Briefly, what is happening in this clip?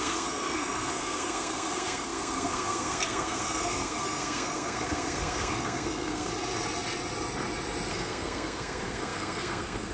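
LNER B1 4-6-0 steam locomotive 61306 'Mayflower' getting under way with its train.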